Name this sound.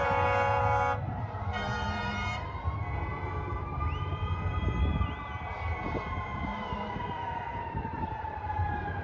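fire engine siren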